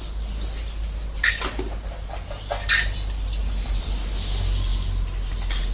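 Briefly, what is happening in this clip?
Kittens scuffling and playing among garden hoses on a tiled floor: light knocks and scrapes.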